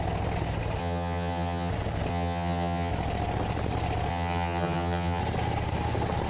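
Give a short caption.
Harley-Davidson touring motorcycle's V-twin engine running steadily at low speed, heard from the bike itself.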